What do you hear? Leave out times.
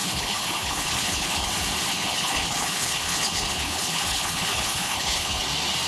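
Large log band saw running and sawing a log on its carriage, a loud steady mechanical noise with a low rumble underneath.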